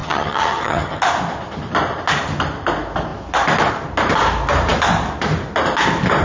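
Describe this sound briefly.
A long table tennis rally.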